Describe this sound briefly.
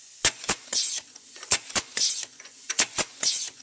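Pneumatic automatic tagging machine with a fine tagging gun cycling.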